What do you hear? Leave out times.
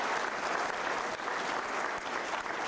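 Audience applauding, many people clapping at once at an even level.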